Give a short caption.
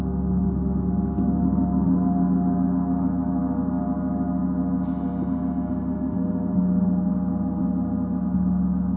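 Gong played continuously, a sustained wash of many overlapping steady tones over a deep hum.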